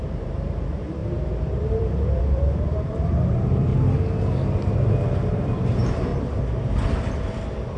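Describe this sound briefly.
Cabin sound of a New Flyer XD60 diesel articulated bus under way: the engine and driveline drone steadily, with a whine that drops early on, holds level while the bus cruises or waits.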